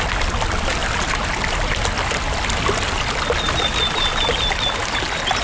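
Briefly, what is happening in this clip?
Stream water trickling and flowing steadily.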